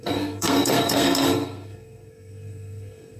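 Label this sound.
spoon on pot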